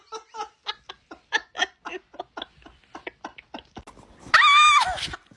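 Rapid, breathy laughter in quick pulses, about five a second. About four and a half seconds in, a loud high-pitched wavering cry, and another begins near the end.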